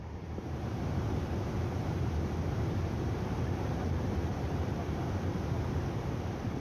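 Waterfall in flood, swollen by a cold lahar mudflow pouring over the cliff: a loud, steady rush of falling water, heaviest in the low range.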